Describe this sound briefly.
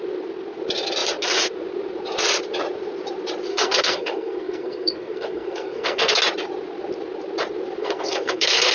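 Curled steel scroll pieces scraping and clinking on a concrete floor as they are slid and set into a steel grill frame: many short scrapes and knocks at irregular intervals, over a steady low hum.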